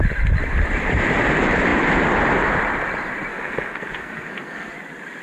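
Surf washing up a pebble beach: a hiss that swells about one and a half seconds in and then slowly fades. Wind buffets the microphone at the start.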